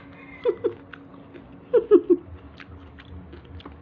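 A person chewing a mouthful of rice with sambal close to the microphone: soft wet clicks of chewing, with a few short voiced mouth sounds, two just under a second in and three about two seconds in.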